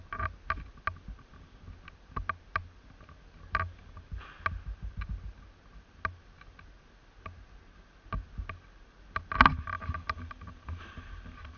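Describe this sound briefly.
Knocks, scuffs and rumbling of a GoPro being handled, carried along a pavement and set down on a wooden pallet. Behind them runs a steady faint machine hum with a few fixed tones.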